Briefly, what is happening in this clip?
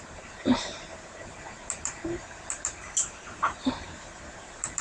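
Computer clicks from working the editing software: sharp, short clicks, most in quick pairs, about half a dozen pairs spaced unevenly.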